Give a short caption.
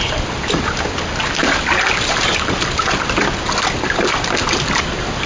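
Water sloshing and splashing in a shallow plastic paddling pool as a Staffordshire bull terrier stands in it and pushes a boomerball through the water, with irregular small splashes and knocks.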